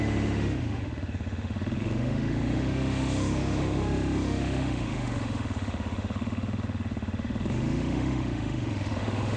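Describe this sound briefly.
Suzuki KingQuad 700 ATV's single-cylinder engine running under throttle while riding, its pitch rising and falling again and again as the throttle is opened and eased off.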